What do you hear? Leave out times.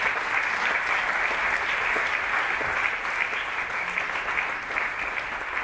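An audience applauding.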